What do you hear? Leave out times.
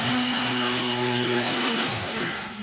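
Electric orbital sheet sander switched on and sanding a wooden board: its motor spins up with a rising whine, runs at a steady hum.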